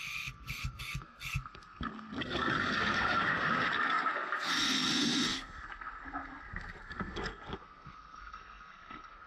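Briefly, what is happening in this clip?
Scuba diver breathing through a regulator underwater.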